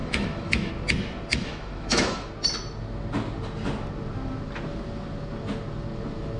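Broom winding machine humming steadily, with a series of sharp knocks, about two to three a second, as a wooden broom handle is set into its spindle chuck, then two louder knocks around two seconds in, the second with a short metallic ring.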